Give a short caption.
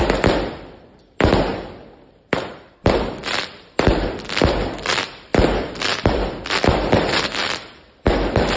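138-shot firework cake firing.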